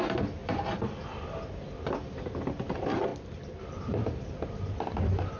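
Long metal tweezers tapping and clicking against a clear plastic jar enclosure. The sounds are faint, scattered handling knocks, about one a second.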